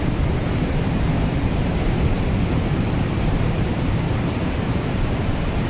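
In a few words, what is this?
ocean waves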